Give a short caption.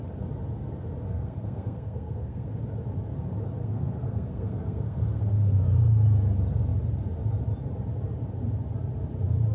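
Steady low rumble inside a car's cabin while it sits stopped or creeping in traffic.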